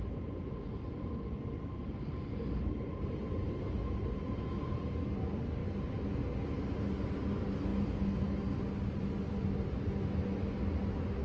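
Sydney Metro Alstom Metropolis driverless train running slowly along the platform: a steady rumble of wheels on rail with a level electric hum, growing a little louder partway through.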